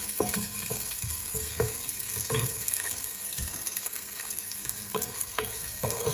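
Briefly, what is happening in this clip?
Chopped shallots and garlic sizzling steadily in hot olive oil in a pot, with a wooden spoon stirring through them and scraping the pot now and then.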